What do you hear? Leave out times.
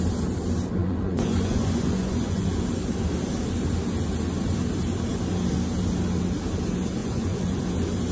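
Gravity-feed automotive spray gun hissing steadily as it lays the pearl mid-coat of a tri-stage paint onto a bumper, the hiss breaking off briefly a few times between passes. A steady low hum runs underneath.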